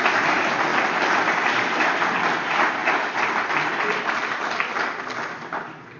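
An audience applauding, many hands clapping at once. The clapping dies away near the end.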